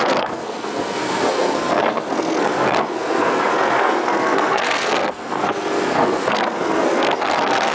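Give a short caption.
Wind rushing over the microphone of a moving scooter, with the scooter running at speed underneath it. The noise is steady, with a few brief dips.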